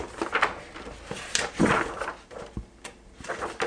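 Paper pages of a ring binder being turned one after another: several short rustling swishes of paper.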